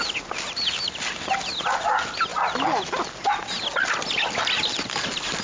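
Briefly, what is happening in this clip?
Farmyard flock of chickens clucking and calling while feeding on scattered grain, a busy stream of many short high calls and clucks.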